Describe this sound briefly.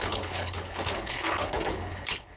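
Clicks and rattles of a motherboard and its cables being worked loose from a metal computer case, over a steady low hum.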